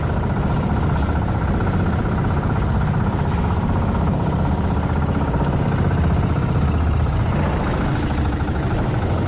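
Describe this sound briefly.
Boat engine running steadily at an even speed, heard from on board.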